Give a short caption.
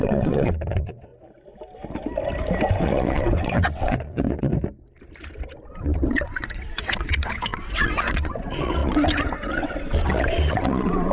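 Pool water splashing and churning as several swimmers thrash around.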